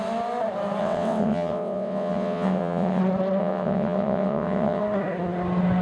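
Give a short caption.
Rally car engine at high revs as the car passes and pulls away, a strong steady note that steps down in pitch a couple of times.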